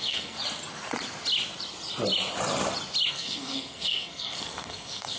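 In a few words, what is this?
horse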